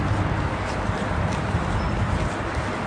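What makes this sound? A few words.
footsteps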